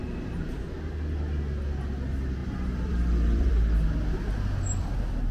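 Street traffic: a motor vehicle's engine rumbling close by, growing louder about three seconds in and falling away near the end as it passes.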